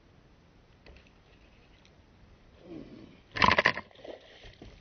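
A sudden loud burst of noise about three and a half seconds in as a bass is hooked, followed by a steady whirr of the fishing reel as the fish is fought.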